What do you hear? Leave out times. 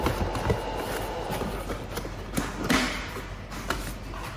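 Hands handling a cardboard box: scattered taps, scrapes and knocks on the cardboard.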